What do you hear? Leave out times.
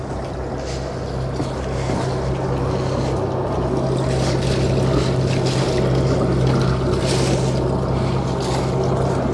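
Catamaran's inboard engines idling in neutral, a steady low hum.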